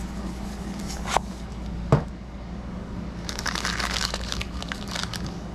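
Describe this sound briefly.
Steady low hum.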